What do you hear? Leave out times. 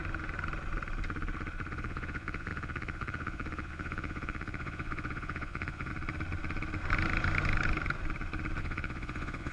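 Yamaha dirt bike engine running while riding a trail, heard from a helmet-mounted camera.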